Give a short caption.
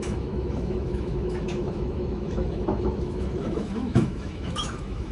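Dishes and cutlery clinking in a small restaurant's dining room: a scattering of short, sharp clinks over a steady hum. For the first moment, before the room sound, there is a brief wash of street noise.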